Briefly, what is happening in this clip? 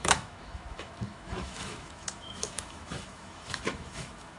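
Green soft-clay slime being kneaded and squeezed by hand on a tabletop, giving irregular sharp pops and clicks.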